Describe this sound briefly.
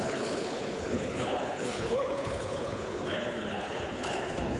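Several overlapping voices calling out in a large echoing hall, with occasional thuds of fighters grappling on the ring mat.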